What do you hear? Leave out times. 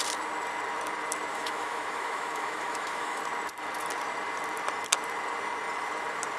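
Steady electrical hum with a few light clicks and rustles from small tools and parts being handled on a workbench. The hum breaks off and changes abruptly several times.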